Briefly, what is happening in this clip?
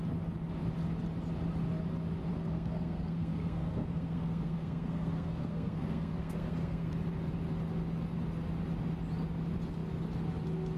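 Airbus A320 cabin noise heard from a window seat over the wing during the rollout after landing: a steady, loud rumble with a constant hum.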